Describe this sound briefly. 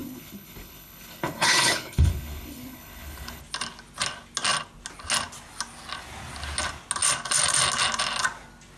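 Metal lantern parts being handled.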